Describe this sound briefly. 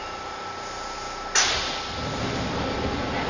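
Passenger doors of a Kintetsu 1010 series train closing at a station stop, heard from inside the car.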